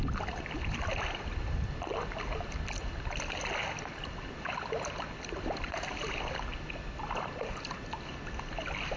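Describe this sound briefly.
Kayak paddle strokes: the blade dips and splashes in calm water, with drips and small splashes at irregular intervals.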